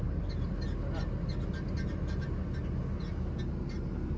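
Container lorry's diesel engine running steadily, heard from inside the cab as a low drone. Short, irregular high-pitched chirps or clicks are scattered over it.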